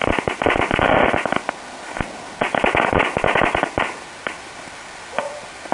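Crackle ball fireworks going off, set off by a burning smoke ball: two runs of rapid sharp crackling pops, each about a second and a half long, then a few scattered single pops near the end.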